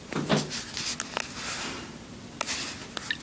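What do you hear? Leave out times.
Handling noise: a scattering of sharp clicks and small knocks, about six in all.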